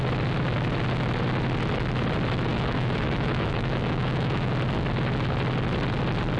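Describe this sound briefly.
Antonov An-2's nine-cylinder radial engine droning steadily, heard from inside the cabin.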